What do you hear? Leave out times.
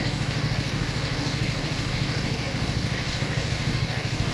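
The engine of a portable circular-saw sawmill running steadily with a fast, even pulse, with a steady hiss above it from the spinning saw blade.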